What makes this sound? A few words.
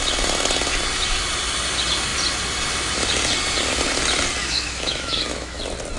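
food chopper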